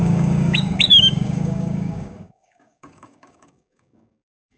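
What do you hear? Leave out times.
Ruby-throated bulbul (kutilang emas) giving short, sharp calls, each note dropping quickly in pitch.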